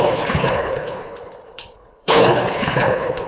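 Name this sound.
rifle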